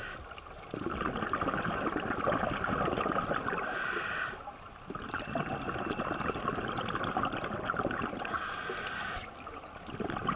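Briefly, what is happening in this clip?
Scuba regulator breathing underwater: a short hissing inhalation.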